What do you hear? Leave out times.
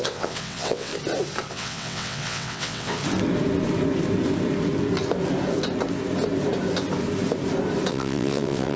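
Metal ladle scraping and clacking against a wok as egg fried rice is stirred and tossed, sizzling.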